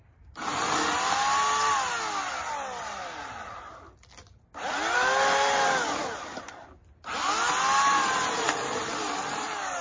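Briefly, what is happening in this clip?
Homelite 14-inch 9-amp electric chainsaw cutting through a fallen locust log, its motor pitch sagging and recovering as the chain bites into the wood.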